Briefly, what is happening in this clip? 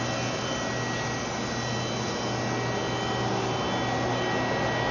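Wasino G07-F CNC lathe running under power: a steady machine hum with a thin, high, constant whine over it.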